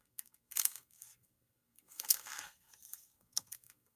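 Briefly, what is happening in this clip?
Hands rolling and pressing a sheet of honeycomb beeswax on a wooden table.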